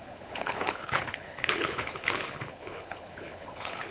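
A plastic bag of Hot Cheetos crinkling in irregular, quiet crackles as it is handled.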